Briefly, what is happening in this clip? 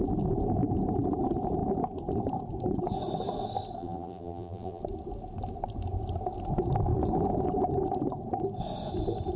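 Underwater sound of a scuba diver breathing through a regulator.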